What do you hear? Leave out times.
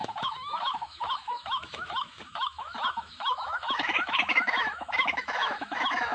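White-breasted waterhen calls: a long run of rapidly repeated harsh notes, going on almost without a break, with a few short lulls.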